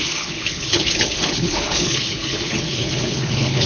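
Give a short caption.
Rubber-gloved hand scrubbing the paste-coated bottom of a dirty frying pan in a stainless steel sink, a rasping rub in repeated strokes.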